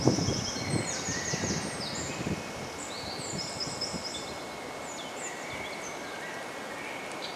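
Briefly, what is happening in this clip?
Songbirds singing in woodland, many short high chirping and trilling phrases overlapping.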